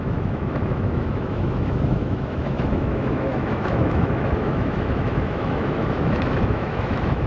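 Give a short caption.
Steady wind rumble on the microphone of a moving vehicle, with no clear engine tone standing out.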